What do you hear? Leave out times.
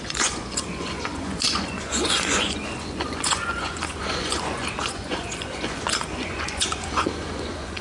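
Close-up chewing and biting of rice and koi fish curry eaten by hand, with soft mouth noises and a dozen or so sharp clicks and smacks scattered through.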